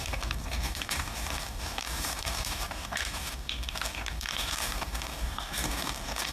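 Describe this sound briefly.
Paper from a KFC french fries bag being folded and creased by hand.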